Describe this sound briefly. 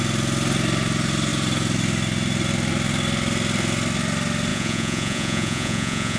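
Small engine of a towable backhoe running steadily as it powers the machine.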